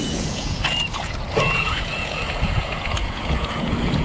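Steady low noise of wind and water around a small wooden boat, with several short, high chirps in the first couple of seconds.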